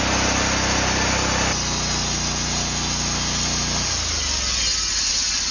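Portable bandsaw sawmill running, its gas engine humming steadily while the band blade cuts through a log with a high sawing hiss. The engine note changes about three and a half seconds in.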